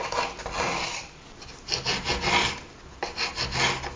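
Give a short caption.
Knife cutting sliced ham on a wooden cutting board.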